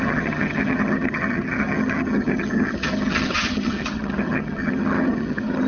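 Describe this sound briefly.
Steady wind and road noise from a bicycle being ridden, picked up by the camera's microphone.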